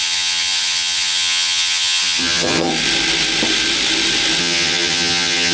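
Electric motors of a robot wheel intake whirring steadily at speed. About two seconds in, the spinning wheels grip a plastic game block and draw it in, adding a lower hum with a single knock just after.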